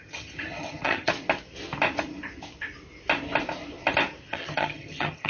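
Metal spoon spreading a thick white sauce over a flatbread on a ceramic plate, giving a string of short, irregular scrapes and clicks.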